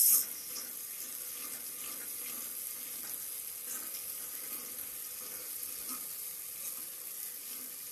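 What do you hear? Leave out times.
Ginger-garlic paste sizzling in hot oil with browning onions in an aluminium pot.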